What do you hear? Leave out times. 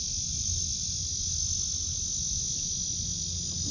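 Canoe being paddled: water swishing and dripping from the paddle strokes, over a steady low rumble at the bow-mounted camera.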